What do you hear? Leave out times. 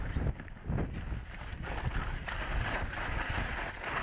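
Skis scraping and chattering over firm snow at speed, with wind buffeting the microphone as a steady low rumble.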